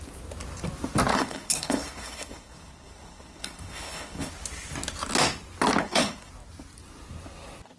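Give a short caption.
Hands handling a heated-grip wiring harness and its plastic connectors.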